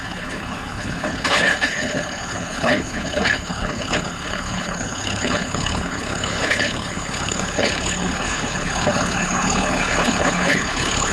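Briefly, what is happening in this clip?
Kubota M6040SU tractor's diesel engine running steadily under load while it pushes its front blade and pulls a disc plough through brushy soil.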